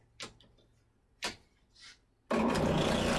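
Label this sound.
bar clamp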